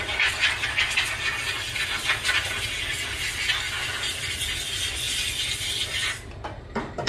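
Compressed air from a blow gun hissing as it blows out a Tecumseh carburetor's float bowl, uneven for the first second or so, then steady, cutting off abruptly after about six seconds. A few light knocks follow near the end.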